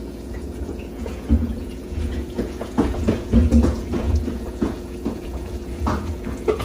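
Water splashing at a kitchen sink, with irregular knocks and clatters of kitchenware being handled.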